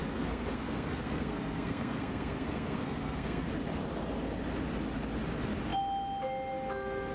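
Steady noise inside a LINK Train people-mover car, then about six seconds in a three-note descending chime with each note ringing on.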